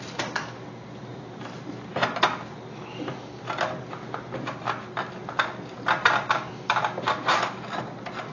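Irregular clicks, taps and knocks of hands handling a model steam boat's metal boiler and brass pipe fittings on a wooden workbench, over a steady low hum. The knocks come in small clusters, the loudest about six seconds in.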